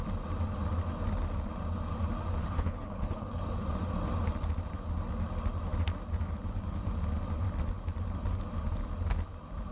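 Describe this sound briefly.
Wind rushing over the microphone and tyre noise from a racing bicycle ridden at speed in a criterium. A few sharp clicks come through the steady rush.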